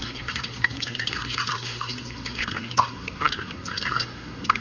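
Cleaning fluid dripping and plinking off a carburetor and its wire basket into an ultrasonic cleaner's tank, in many small irregular drops over a steady low hum.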